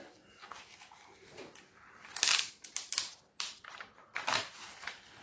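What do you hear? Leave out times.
Rustling and crinkling of a diamond painting canvas and its protective cover sheet being unfolded and smoothed flat by hand, in irregular bursts.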